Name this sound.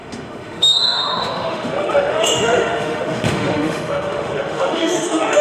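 futsal game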